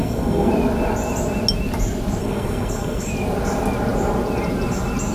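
Outdoor background noise: a steady low rumble with scattered short, high chirps and one brief whistle-like sweep about one and a half seconds in.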